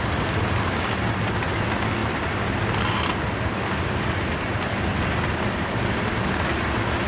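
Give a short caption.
BNSF freight train rolling past.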